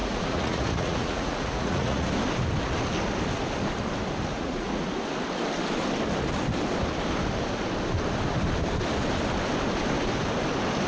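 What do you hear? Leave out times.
Whitewater rushing and splashing around a kayak running river rapids, with wind buffeting the microphone.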